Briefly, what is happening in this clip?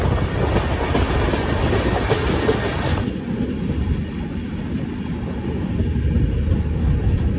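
Express passenger train running at speed: a steady rumble and rattle with the wheels clicking over rail joints.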